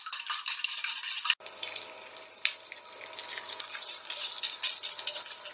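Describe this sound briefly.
Egg frying in hot oil, sizzling and crackling.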